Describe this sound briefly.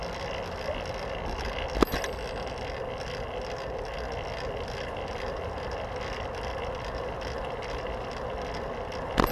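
A fixed-gear bicycle rolling along a paved bike lane: steady tyre and wind noise.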